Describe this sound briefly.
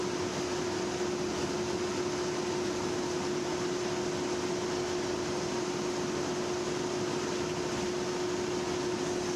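Class 37 diesel-electric locomotive 37905 running on the move, a steady engine drone with a constant hum.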